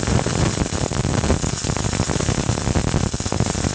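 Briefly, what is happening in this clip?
MIG/MAG welding arc from an Oerlikon welder laying a weld bead on steel plate.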